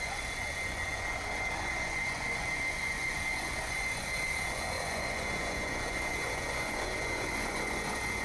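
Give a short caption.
Assault 700 electric RC helicopter in steady flight at a low head speed of about 1100 RPM on 6 cells: an even rotor drone with a steady high whine, the head speed holding without sagging.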